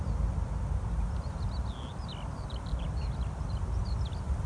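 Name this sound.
bird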